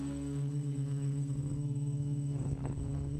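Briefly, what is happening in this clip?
Quadcopter's electric motors and propellers buzzing in flight, heard from a camera mounted on the craft.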